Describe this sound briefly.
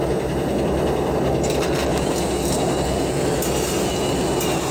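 Tool work on steel concrete formwork panels as they are fastened: several short bursts of mechanical tool noise.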